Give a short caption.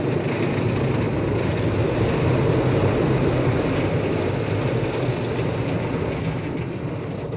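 Automatic car wash jets spraying soap and water over the car, heard from inside the cabin.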